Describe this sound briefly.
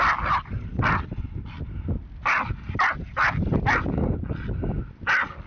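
A Staffordshire bull terrier and an English bulldog growling, with short barks and yips in quick succession, as they play tug-of-war with a toy.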